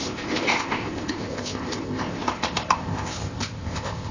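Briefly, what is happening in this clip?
Scattered clinks and taps of metal utensils on dishes.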